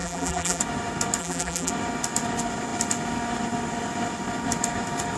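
Irregular light clicks of typing on a laptop keyboard, over a steady hum.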